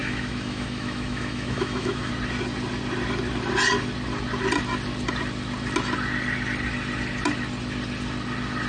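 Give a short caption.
Scattered light clicks and taps of hands and tools setting Bucephalandra plants into dry aquarium soil.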